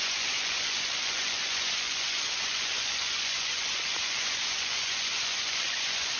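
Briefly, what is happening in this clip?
Rain falling steadily on woodland leaves and creek water: an even, unchanging hiss.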